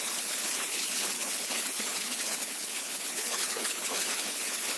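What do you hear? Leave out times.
Heavy rain falling steadily, a constant hiss, with runoff streaming off the edge of a corrugated roof.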